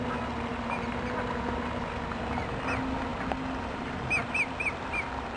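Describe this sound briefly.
A duck calling in three quick runs of four or five short, high calls.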